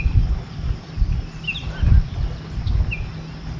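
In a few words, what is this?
bird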